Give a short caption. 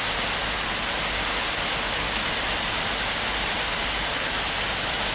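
Heavy torrential rain pouring onto and off a palm-thatch roof in a steady, dense hiss.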